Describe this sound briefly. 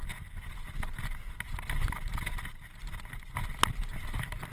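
Mountain bike descending a rough dirt singletrack, heard from an onboard camera: wind rumbling on the microphone and tyres running over dirt, with frequent clicks and knocks as the bike jolts over bumps.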